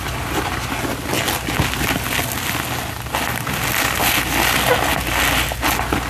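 Rubber-gloved hands squeezing and kneading soapy Scrub Daddy sponges in a bucket of cleanser suds: faint wet squishing of the foam with scattered small clicks.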